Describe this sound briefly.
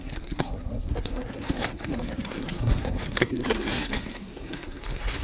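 Plastic bags of soft-plastic fishing baits crinkling and rustling as they are handled and dug through.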